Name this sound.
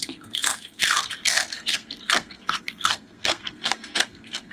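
chewing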